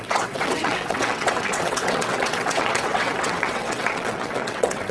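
A roomful of people clapping and applauding, thinning out near the end.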